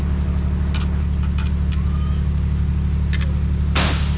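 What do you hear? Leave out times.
A soft-wash rig's pump motor runs steadily with a low hum.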